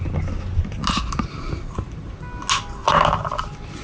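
Scissors cutting black heat-shrink tubing: a few short snips, the loudest a little after three seconds in.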